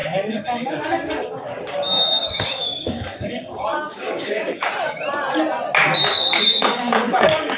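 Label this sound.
whistle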